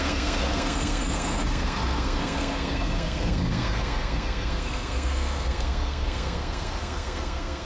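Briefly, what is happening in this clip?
Hong Kong double-decker tram running along its street track, heard from on board.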